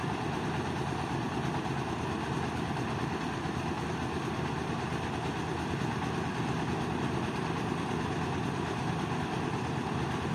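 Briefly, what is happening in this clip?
Mobile rice milling machine running steadily: its diesel engine and the milling machinery make a loud, continuous, even mechanical noise while grain is being milled.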